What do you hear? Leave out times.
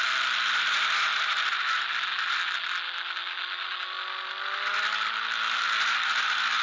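Sport motorcycle engine running hard on track.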